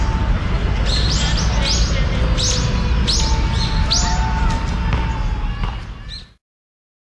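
Outdoor park ambience with a steady low rumble, and a bird calling a quick series of about eight sharp, rising chirps from about half a second in to about three and a half seconds in. The sound fades and cuts to silence near the end.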